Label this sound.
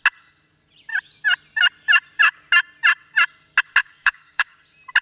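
turkey call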